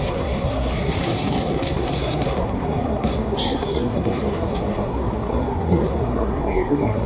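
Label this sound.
birds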